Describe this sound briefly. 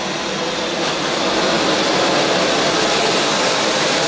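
Dyson V12 Detect Slim cordless stick vacuum switched on with a click of its power button. Its motor starts at once and runs with a steady rush of air and a high whine.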